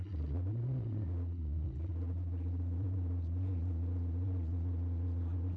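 Ferrari engine starting, heard from inside the cabin: it fires, flares up in revs about half a second in and drops back, then settles into a steady loud idle.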